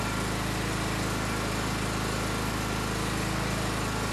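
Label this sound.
tractor engine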